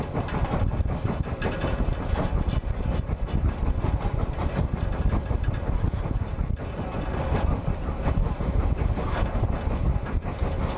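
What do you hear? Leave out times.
Frisco 1630, a 2-10-0 Decapod steam locomotive, working under load on a heavy freight train, heard close up from its tender: a loud, steady, low running noise from the engine and its wheels on the rails, full of small irregular knocks.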